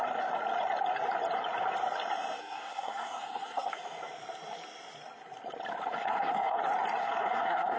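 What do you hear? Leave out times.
Scuba diver breathing through a regulator underwater.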